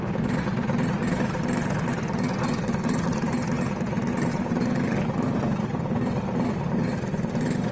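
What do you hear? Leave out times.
Small single-cylinder clone kart engine idling steadily.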